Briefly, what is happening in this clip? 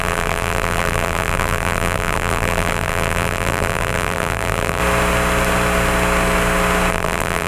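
Steady electrical hum and hiss from the mission's radio audio channel with no voice traffic, several fixed tones held unchanged throughout.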